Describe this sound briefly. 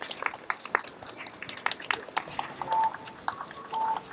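Scattered applause from a small outdoor crowd, many irregular claps. A few short, high beeps sound through it.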